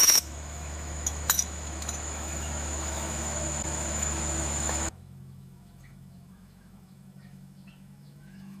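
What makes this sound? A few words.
hiss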